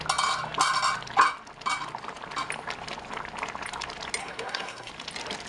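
Broken wheat rava simmering in water in an open kadai, with a steady popping bubble. In the first second and a half a few metal clinks of cookware ring out over it.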